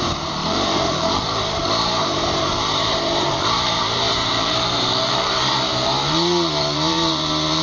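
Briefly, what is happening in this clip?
Dirt bike engine heard close-up while riding a trail.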